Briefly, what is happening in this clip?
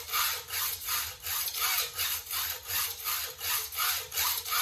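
Hand hacksaw cutting a workpiece clamped in a vise, with steady back-and-forth strokes.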